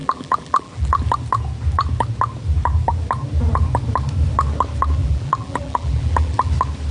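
A rapid series of short, sharp clicks, each with a brief falling chirp, about three half a second in groups of two or three, stopping shortly before the end, over a low rumble that sets in about half a second in.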